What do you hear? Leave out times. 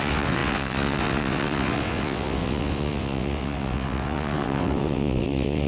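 Black Sea surf.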